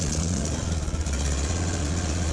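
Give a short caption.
Briggs & Stratton lawn tractor engine cranked by its electric starter in two tries.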